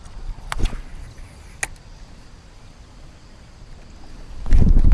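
Two sharp clicks from a baitcasting reel and rod, then, once a fish strikes the topwater bait, loud low rumbling handling noise as the rod is swept back to set the hook.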